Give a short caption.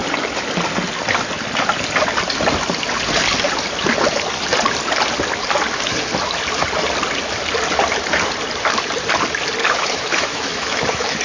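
Shallow stream trickling steadily, with many small irregular splashes as two Akita inu dogs wade through the water.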